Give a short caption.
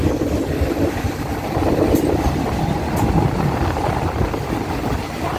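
Passenger train pulling out of a station, heard from inside a carriage: a steady rumble of wheels on rail with scattered clicks.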